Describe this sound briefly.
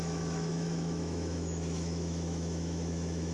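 Yanmar compact tractor's diesel engine running steadily at a constant pitch while its backhoe digs and levels dirt.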